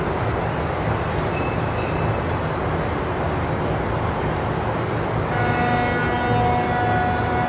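Steady rushing of water flooding into a dry dock. About five seconds in, a held chord of steady tones comes in over it.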